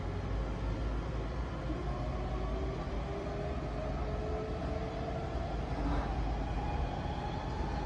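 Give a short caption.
Metro railcar pulling out of a station: a steady rumble of the running train inside the car.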